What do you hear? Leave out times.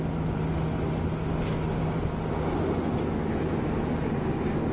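Bombardier Q400's two Pratt & Whitney PW150A turboprop engines and six-bladed propellers heard from inside the cabin during the landing roll and slowdown.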